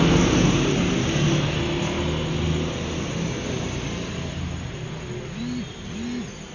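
Steady mechanical running hum, loud at first and fading away over several seconds, with two short rising-and-falling squeaks about six seconds in; it cuts off suddenly near the end.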